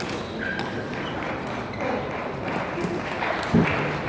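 Celluloid table tennis ball clicking off rubber paddles and the table during a fast doubles rally: a run of sharp, irregular clicks. A heavier thump comes a little before the end.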